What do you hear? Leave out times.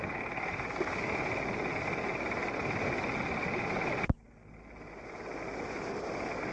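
Steady rush of breaking surf and wind on a home-movie camera microphone, with faint distant voices.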